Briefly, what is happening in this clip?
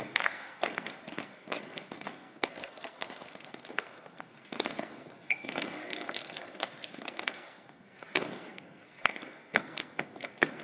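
Body percussion by a group of performers: hand slaps on the body and claps, coming in runs with short lulls.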